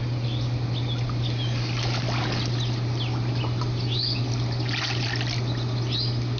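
Pool water splashing and lapping as a man wades through it, with a louder splash about four and a half seconds in. Birds chirp in the background over a steady low hum.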